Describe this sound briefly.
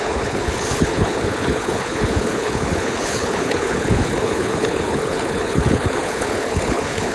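Yamaha YPJ-TC e-bike rolling along an asphalt road: a steady hum of tyre and wind noise, with a few light clicks.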